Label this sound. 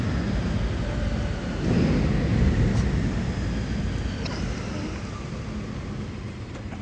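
motorcycle engine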